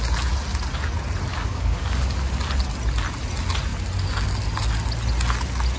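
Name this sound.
steps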